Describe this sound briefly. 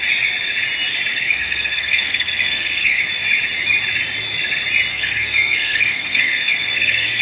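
A dense insect chorus: a fast, pulsing high buzz that keeps on steadily, with thin steady high tones above it.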